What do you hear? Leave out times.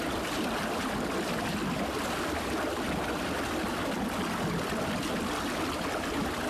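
Small fast-running mountain stream rushing over rocks, a steady, even flow.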